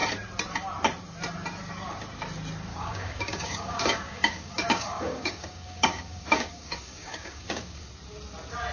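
A spatula scraping and knocking against a stainless steel pan as cluster beans and shallots are stirred, sautéing in butter with a light sizzle. The clicks and scrapes come irregularly, several a second, busiest in the middle and again near the end.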